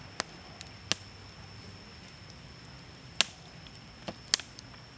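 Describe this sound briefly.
Hands handling raw chicken wings over a wicker basket: about nine sharp, irregular clicks and crackles.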